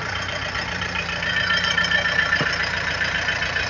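Tractor engine running steadily, getting a little louder after about a second.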